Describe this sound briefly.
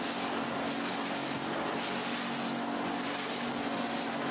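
Small boat's motor running steadily under way, with the rush of water and wind all through.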